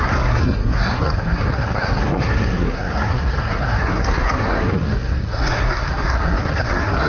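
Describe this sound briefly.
Wind buffeting the microphone of a camera on a mountain bike descending an enduro trail at speed, with tyre roar on dirt and short knocks and rattles from the bike over bumps.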